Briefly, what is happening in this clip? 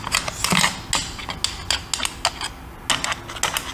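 Pump oil can being worked again and again to squirt oil onto the cam chains and crankshaft.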